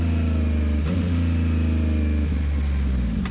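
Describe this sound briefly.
Liquid-cooled inline three-cylinder engine of a Yamaha MT-09 SP, heard through a full-system M4 aftermarket exhaust while riding. The engine note falls steadily as the bike rolls off and slows.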